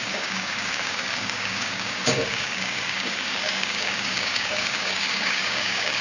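Chicken tikka pieces sizzling steadily in ghee and butter on a hot tawa, with one short knock about two seconds in.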